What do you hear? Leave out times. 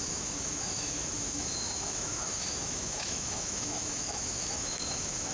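Steady high-pitched chorus of summer insects, continuing without a break, with two short sharp clicks.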